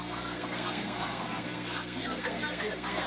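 Several people's voices talking at once, over a steady low hum.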